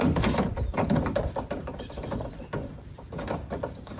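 Small clicks, scrapes and rattles of a socket and ratchet working out the screw in a plastic door-handle bezel, busiest and loudest in the first second or so, then sparser.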